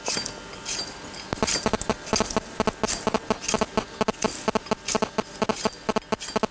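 A cow's hoof being trimmed with a hand tool: a rapid run of sharp, ringing strikes, about three to four a second, starting a little under one and a half seconds in.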